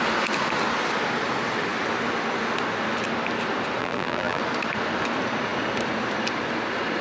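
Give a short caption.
Street traffic with city buses: a steady drone of vehicles.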